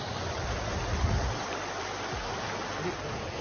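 Outdoor fountain's water splashing as a steady rushing hiss, with low rumbles on the microphone about half a second in.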